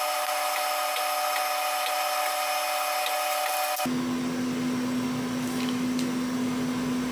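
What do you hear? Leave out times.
Steady whirring hum of an electric motor or fan.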